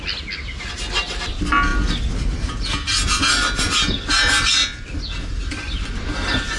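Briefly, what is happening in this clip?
Hand tool scraping and rasping over the aluminium lower oil pan's flange and bolt holes, cleaning up the metal in quick repeated strokes.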